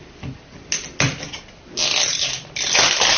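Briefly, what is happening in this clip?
Crinkling and rustling of a small foil-and-plastic toy wrapper being opened by hand, among scattered clicks and taps of a plastic toy ball being handled and popped open.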